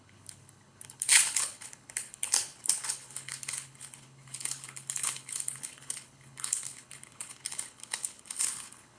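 A plastic Pokémon card booster pack wrapper being torn open and crinkled by hand, in irregular crackling bursts, the loudest about a second in.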